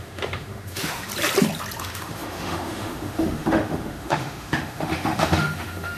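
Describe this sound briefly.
Kitchen tap running as fresh green chilies are rinsed in a plastic colander.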